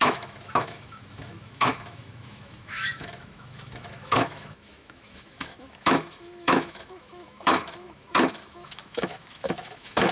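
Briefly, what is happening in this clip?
Meat cleaver chopping raw chicken pieces on a thick round wooden chopping block.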